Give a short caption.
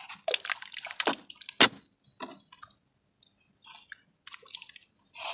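A soaked block of red dirt being crumbled and squeezed by hand into a basin of muddy water: crumbling, crackling and splattering.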